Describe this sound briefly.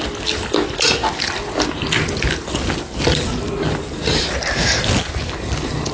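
Two people eating rice and curry by hand: irregular wet chewing and mouth smacks, with fingers squishing and mixing rice on steel plates.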